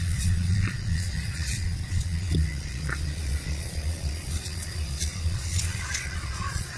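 Long-tailed macaques biting and chewing cucumbers: scattered short crisp crunches and clicks over a steady low rumble.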